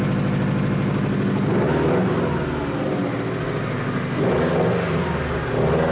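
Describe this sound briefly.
Subaru WRX STI's turbocharged 2.5-litre flat-four running as the car is driven slowly out.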